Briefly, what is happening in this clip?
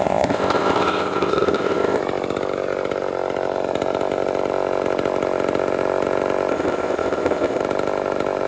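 1973 Homelite Super XL Auto two-stroke chainsaw running steadily, most likely at idle.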